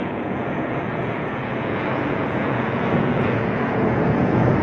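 An airplane flying overhead: a steady engine rumble that grows gradually louder.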